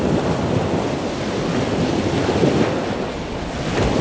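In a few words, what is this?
wind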